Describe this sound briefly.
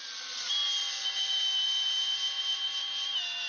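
Cordless drill driving a long lag screw into a thick wooden beam through a socket adapter.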